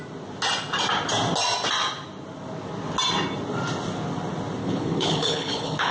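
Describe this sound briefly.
Stainless steel dishes and pots clattering and clinking as they are set into the wire racks of a dishwasher: irregular knocks, some with a short metallic ring.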